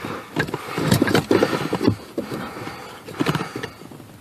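Irregular clicks and knocks of pliers working a plastic Mazda 3 clutch master cylinder as it is twisted clockwise into its metal pedal-bracket mount. The two sharpest come about a second in and about two seconds in, then it quiets.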